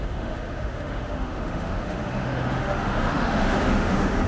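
A van driving past on the road: engine and tyre noise that swells to its loudest about four seconds in, then fades.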